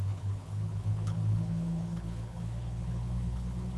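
A steady low engine hum with a few faint clicks, swelling slightly about a second in.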